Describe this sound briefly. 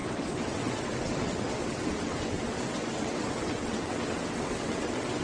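Heavy rain falling steadily: a continuous, even hiss of downpour with no breaks.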